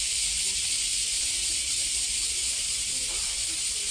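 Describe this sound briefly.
A steady, high-pitched hiss that does not change at all, with faint voices of passers-by underneath.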